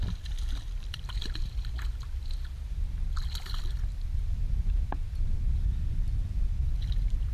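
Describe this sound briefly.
Hooked rainbow trout splashing at the surface beside a small boat while it is played in and landed, heard as several hissing splashes with scattered knocks. A steady low wind rumble on the microphone runs underneath.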